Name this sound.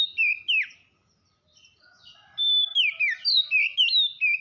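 magpie-robin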